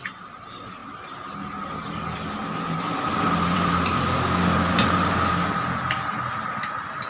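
A motor vehicle engine passing by, growing louder over about three seconds and then fading away, with a few light clicks of a spoon and dishes.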